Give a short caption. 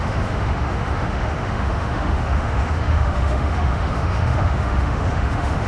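Steady low rumble of background noise with a hiss above it, unchanging and without any clear bird calls.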